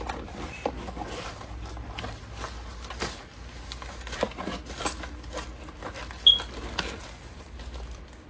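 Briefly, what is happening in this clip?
Cardboard brake-pad boxes being opened and handled: rustling, with scattered clicks and taps as the pads are pulled out.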